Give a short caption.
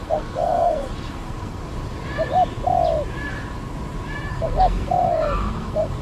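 Spotted dove cooing: low coos repeated in short groups of two or three.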